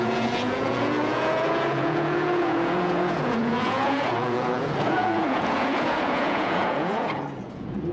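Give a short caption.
Drift cars running in tandem, engines revving up and down over one another with tyres squealing, heard from inside a following car.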